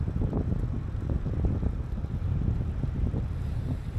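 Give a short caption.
Wind buffeting the microphone of a camera on a moving road bike: a continuous low rumble with irregular gusty flutters.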